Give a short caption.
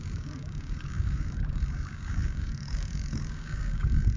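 Wind buffeting the microphone over water lapping around a kayak.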